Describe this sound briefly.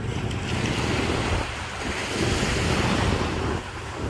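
Small waves washing onto a sandy beach.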